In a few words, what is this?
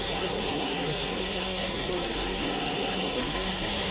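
power hammer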